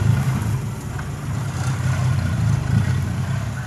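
Diesel engine of a six-wheel dump truck laden with soil, running steadily as the truck drives off and slowly growing fainter as it moves away.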